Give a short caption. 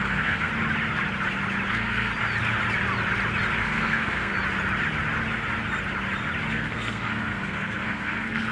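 A large flock of broiler chickens clucking and peeping all at once in a dense, continuous chorus, over a steady low hum.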